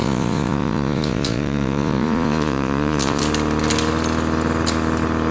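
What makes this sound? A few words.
engine sound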